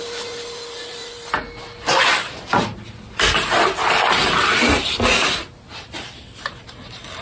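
Sawn ash strips being set down and shifted on a table saw top: a string of sharp wooden knocks and rattles. A faint steady hum stops about one and a half seconds in.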